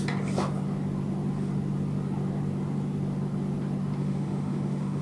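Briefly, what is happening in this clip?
A steady low hum.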